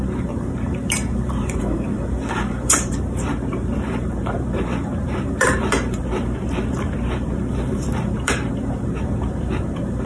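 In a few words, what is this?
spoon and bowl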